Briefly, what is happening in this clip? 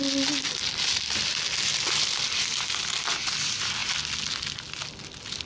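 Plastic bubble wrap crinkling and rustling as wrapped jars and bottles are handled and lifted, with many small crackles.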